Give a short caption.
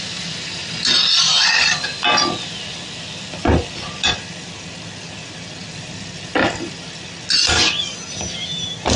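Perforated steel skimmer clinking and scraping against a metal kadhai, in irregular knocks, as spring rolls are turned and lifted out of hot ghee, with faint sizzling of the frying underneath.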